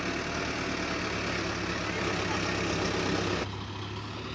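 Tractor diesel engine running steadily, its sound dropping and turning duller about three and a half seconds in.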